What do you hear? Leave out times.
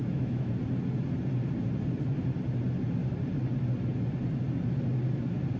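Steady drone of a jet airliner in flight heard from inside the cabin: engine and airflow noise, low and unchanging.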